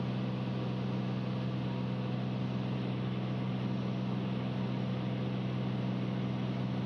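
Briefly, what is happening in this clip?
Aircraft engine droning steadily, heard from inside the cabin: a constant low hum with a hiss over it that does not change.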